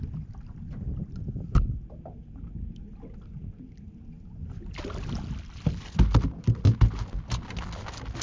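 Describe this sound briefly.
A landed flathead flapping and thumping about inside a small boat after jumping out of the landing net.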